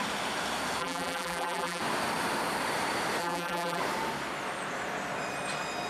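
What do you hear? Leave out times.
Tram in motion on the Glenelg tramway: a steady rushing run of wheel and traffic noise.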